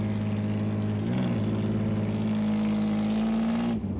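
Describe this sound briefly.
Ford Ranger pickup's engine revving hard in deep mud, held at high revs.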